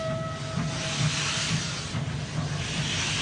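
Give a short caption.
Steam locomotive hissing steam.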